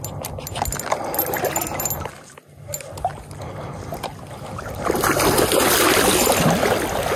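Shallow stream water splashing and sloshing as a hooked brown trout thrashes at the surface and is grabbed by hand. It gets louder about two-thirds of the way through.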